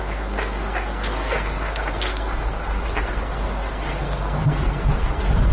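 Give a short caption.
Canada geese and ducks on the water giving short, scattered calls.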